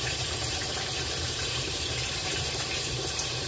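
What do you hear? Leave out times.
Kitchen faucet running steadily while hands are washed under it after handling raw poultry.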